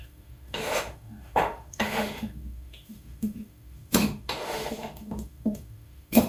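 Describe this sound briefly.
Kitchen knife chopping pineapple on a wooden table.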